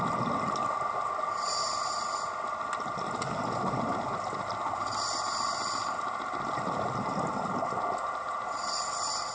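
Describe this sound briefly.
Scuba diver breathing through a regulator, heard from an underwater camera housing.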